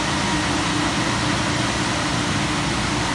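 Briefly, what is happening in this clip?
Sino Star S9 touchless car wash machine running: a steady mechanical hum under a hiss, unchanging throughout.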